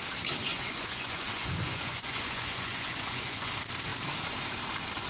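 Steady rain falling, an even hiss with a patter of drops on nearby surfaces. Two brief soft knocks stand out, about a half and one and a half seconds in.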